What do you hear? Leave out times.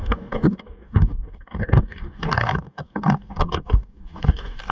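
Irregular knocks, scrapes and rustles of a climber working up a palm trunk on a rope flipline, the rope and gear rubbing and knocking against the fibrous bark.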